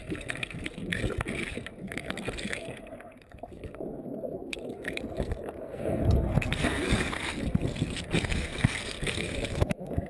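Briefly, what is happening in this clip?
Water gurgling and sloshing around a submerged camera.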